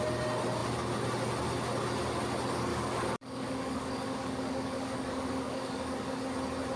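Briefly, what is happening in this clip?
Class 170 Turbostar diesel multiple unit idling at the platform, its underfloor diesel engines giving a steady hum.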